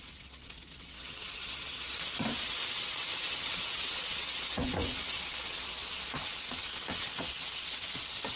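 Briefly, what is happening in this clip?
Steak fried rice sizzling in a nonstick frying pan while a wooden spatula stirs it, with scattered sharp taps and scrapes of the spatula against the pan.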